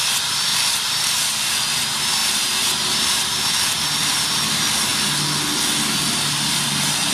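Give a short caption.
Power sander with a disc pad running steadily against the steel hammer head, with a slight wavering whine.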